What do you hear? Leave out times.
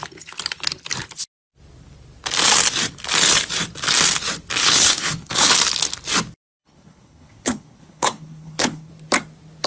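Slime being squeezed, stretched and pressed by hand.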